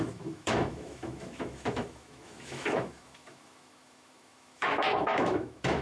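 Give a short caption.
Pool balls on a pool table during a run of shots.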